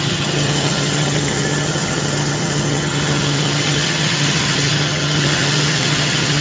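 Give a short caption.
John Deere diesel tractor running a multicrop thresher.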